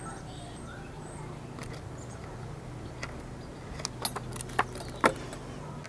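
A few faint metallic clicks and clinks from steel hose clamps (Jubilee clips) and hand tools being handled while plastic tubing is fitted, most of them in the second half, over a quiet background.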